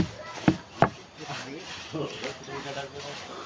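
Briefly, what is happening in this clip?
Wood being cut and handled by hand.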